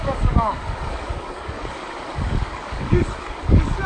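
River water flowing over rocks, with a man's voice briefly at the start and a few low thumps in the second half. No engine is running.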